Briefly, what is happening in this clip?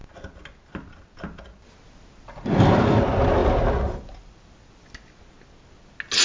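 Small clicks and knocks from a 1970s Tonka Formula 1 toy car being handled, its sprung suspension pressed down.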